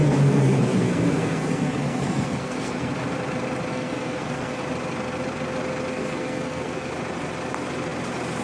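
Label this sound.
grape harvester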